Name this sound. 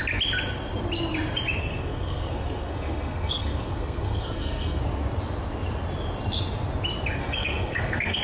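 bulbul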